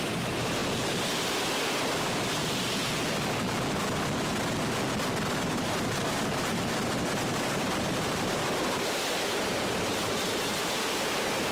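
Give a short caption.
A very loud, dense barrage of ground-level firecrackers going off so fast that the bangs merge into one continuous roar.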